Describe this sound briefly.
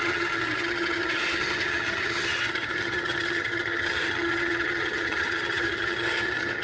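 Several vintage liquid-cooled 440 two-stroke racing snowmobiles idling together.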